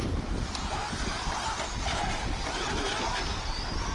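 Radio-controlled 1/10-scale truggies racing on a dirt off-road track, their motors whining up and down in pitch over a steady rush of noise, with a few short sharp clicks.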